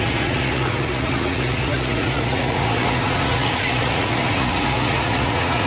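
Hooded salon hair dryer running: a steady rush of blown air over a constant low hum.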